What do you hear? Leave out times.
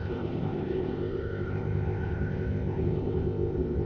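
Honda CBR1000RR Fireblade's inline-four engine at speed on track.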